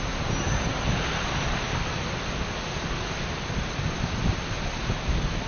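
Muddy floodwater rushing down a wide river bed in a steady roar, with wind buffeting the microphone.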